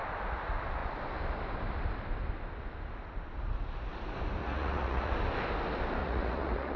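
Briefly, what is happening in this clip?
Sea waves breaking and washing up the shore, with wind rumbling on the microphone.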